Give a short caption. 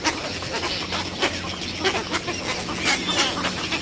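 Nesting colony of egrets, herons and anhingas: many birds calling at once, short overlapping calls and clicks with some calls sliding up and down in pitch. The calling is the colony's breeding-season din of birds marking territory and disputing branches.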